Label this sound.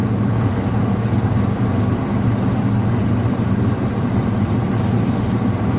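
machine hum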